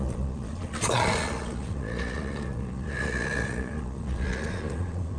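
A man breathing hard as he strains on a long bar on the ratchet, with a sharp exhale about half a second in. There is a short click at the start and a few faint, thin high squeaks after it.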